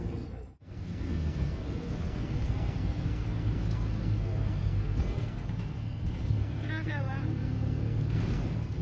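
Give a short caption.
Volvo B290R city bus engine running with a steady low drone, heard from inside the cabin.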